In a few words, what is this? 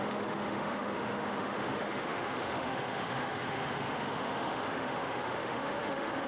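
tractor engine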